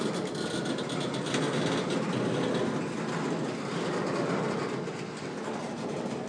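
Freight train of enclosed autorack cars rolling past close by: a steady rumble of steel wheels on rail, with faint clicks scattered through it.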